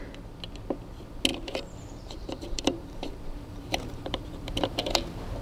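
9mm cartridges being pressed one by one into a Mec-Gar pistol magazine for a Springfield Armory SA-35: a series of irregular small metallic clicks.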